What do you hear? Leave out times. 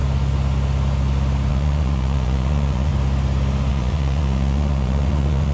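Cessna 150's Continental O-200 four-cylinder engine and propeller droning steadily, heard inside the cockpit on final approach to landing.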